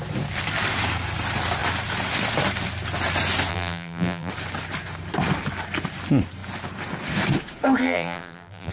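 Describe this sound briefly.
A stapled, worn cardboard box being cut open with a utility knife and pulled apart by hand: cardboard tearing and scraping with scattered sharp snaps and knocks.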